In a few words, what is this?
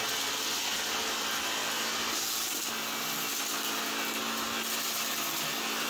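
vacuum cleaner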